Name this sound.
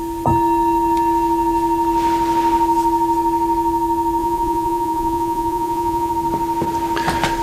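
meditation bell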